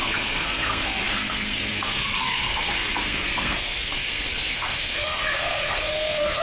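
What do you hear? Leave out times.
Chickens in a farmyard: short clucking calls.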